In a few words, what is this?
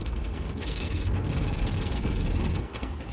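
sandpaper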